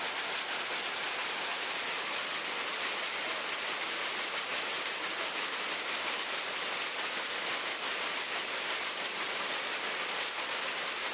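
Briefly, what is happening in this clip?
A shed full of power looms all running at once: a loud, steady, dense mechanical clatter with no pauses.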